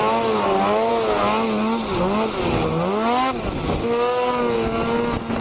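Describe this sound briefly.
Snowmobile engine running under way, its pitch rising and falling again and again as the throttle is opened and eased off.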